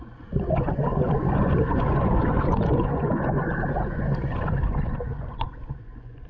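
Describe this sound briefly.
Scuba diver breathing through a regulator underwater.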